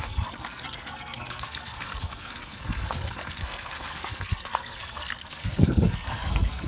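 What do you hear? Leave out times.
Water from a garden hose splashing steadily into a plastic wading pool, churning the water's surface.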